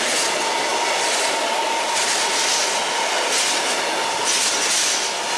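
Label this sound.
freight train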